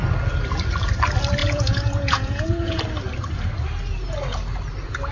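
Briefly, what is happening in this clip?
Water trickling and dripping with small clicks as water vegetables are pulled from a flooded patch.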